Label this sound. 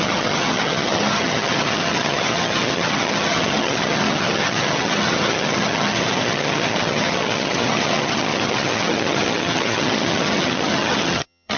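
background noise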